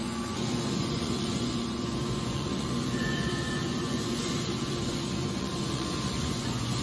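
Hydraulic scrap metal baler's power pack running steadily under load as the press lid is driven closed: an even machine hum with a low drone underneath.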